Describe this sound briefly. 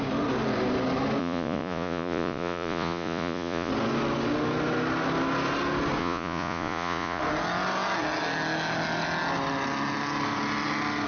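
Engines of several Class 9 off-road race buggies revving hard on a dirt track, their overlapping engine notes climbing and falling in pitch as they accelerate and shift.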